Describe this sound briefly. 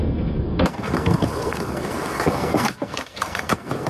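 Skateboard on concrete: wheels rolling, with many sharp pops and clacks as the board is snapped, lands and strikes ledges, at uneven intervals.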